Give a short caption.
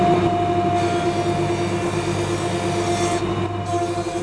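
Thickness planer running and cutting ash boards, a steady whine over the hiss of the cutterhead.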